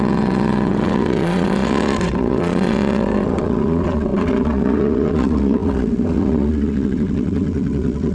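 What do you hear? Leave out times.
Can-Am Renegade XMR 1000 ATV's V-twin engine, through an aftermarket megaphone exhaust, running hard and repeatedly revving up and falling back. Short clicks and knocks come and go over the engine.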